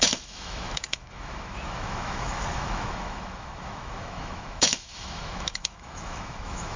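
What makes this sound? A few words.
BB pistol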